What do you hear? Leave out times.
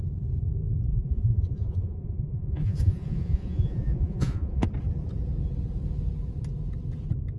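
A car driving on a snow-covered road, heard from inside the cabin: a steady low road and engine rumble.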